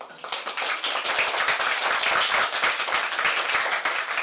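Audience applauding, many hands clapping at once; it builds over the first second and dies away near the end.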